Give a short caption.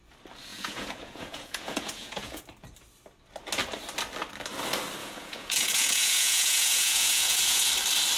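Dried chickpeas poured from a plastic bag into a stainless steel bowl.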